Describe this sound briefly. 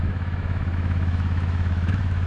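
Small waves washing up on the sand.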